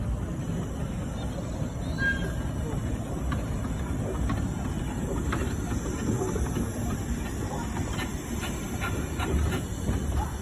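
A small narrow-gauge steam locomotive running slowly past along the platform, with steam hissing and irregular clicks and clanks from its wheels and motion. A short, sharp squeal comes about two seconds in.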